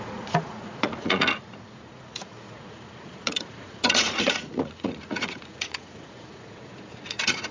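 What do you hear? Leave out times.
A carbon surf rod and a spinning reel being handled and taken apart on a plastic truck bed liner: scattered clicks, knocks and rattles as the rod sections are pulled apart and the reel comes off the reel seat.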